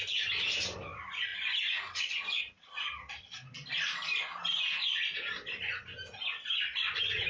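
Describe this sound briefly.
A flock of budgerigars chattering and chirping continuously in a dense, fast warble, with wing flutters as birds fly between perches and the seed dish.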